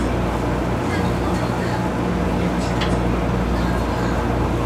Catalpa Ave, Flushing, NY, USA - Tina's Laundromat
Laundromat ambience in Ridgewood, Queens.
United States, 6 March 2022